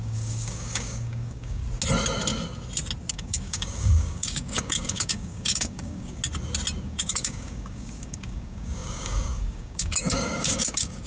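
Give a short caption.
Metal hand tools and drill parts clinking and rattling as they are handled.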